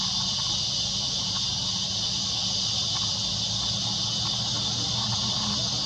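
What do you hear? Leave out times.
Steady high-pitched insect chorus.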